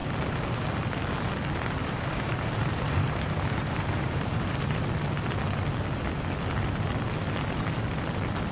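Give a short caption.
Steady rain falling, an even hiss of many drops.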